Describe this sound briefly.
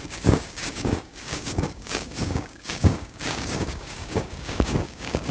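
Dry fallen leaves crunching and rustling as a crouching person shifts his weight and moves about: an irregular run of crackles and scuffs.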